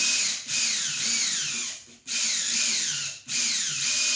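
Cordless drill with a Phillips bit driving a self-drilling plaster anchor into a plasterboard ceiling. It whirs in long bursts, broken by three brief pauses.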